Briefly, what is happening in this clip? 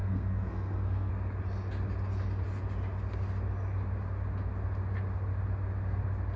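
E235-1000 series electric train heard from the front cab, a steady low hum over a rumble with no change in level.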